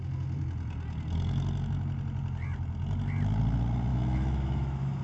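Belarus tractor's diesel engine running hard, straining against a heavily loaded trolley, its pitch rising from about two and a half seconds in as it is revved up.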